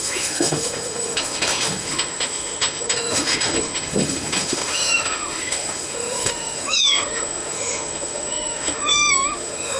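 Abyssinian kitten mewing: a string of thin, high-pitched mews, with the two loudest about seven and nine seconds in. Light scattered taps and clicks run underneath.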